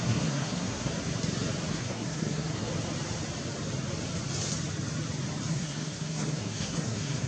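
A steady low rumble with an even hiss over it, unbroken and unchanging.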